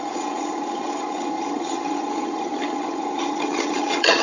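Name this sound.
knife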